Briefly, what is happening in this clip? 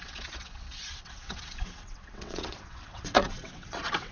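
Scattered clicks and rustles of a fishing pole and tackle being handled while a small fish is played.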